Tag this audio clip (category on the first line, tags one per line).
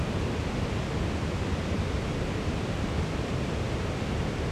Sound effects > Natural elements and explosions
Albi
France
FR-AV2
hand-held
Mono
morning
water